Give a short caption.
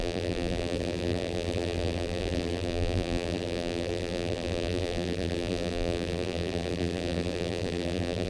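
Loud, steady roar of water pouring over a dam spillway.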